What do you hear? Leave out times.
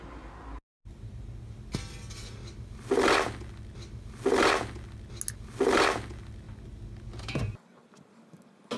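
Hands squeezing and pressing slime, with quick sticky clicks and pops.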